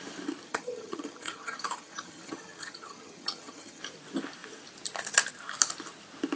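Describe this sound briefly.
A person biting and chewing dry crackers, with faint, irregular crunches.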